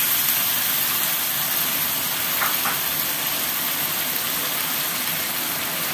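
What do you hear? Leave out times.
Stir-fry of vegetables and chili sauce sizzling in a wok while a metal spatula stirs it, scraping and knocking against the pan.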